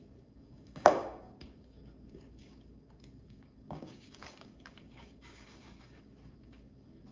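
Small handling sounds of hobby work with wooden dowels, a marker and a foam board: one sharp knock about a second in, then faint scratching and rustling.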